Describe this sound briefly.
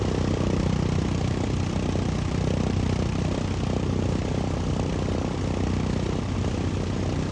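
UL Power UL520is air-cooled flat-six aircraft engine starting from cold.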